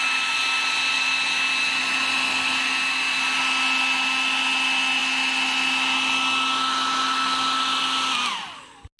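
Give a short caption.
Hair dryer running steadily with a constant whine.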